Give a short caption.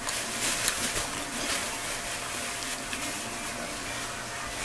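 Soft rustling and a few faint clicks from a paper napkin wiping up spilled milk, over a steady faint hum in a small room.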